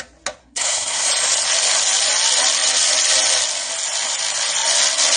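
A ratchet wrench with an 8mm socket clicking rapidly and steadily as it runs a flywheel-cover bolt down. The clicking starts about half a second in.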